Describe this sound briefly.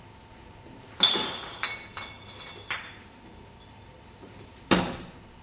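Hard objects knocking and clinking.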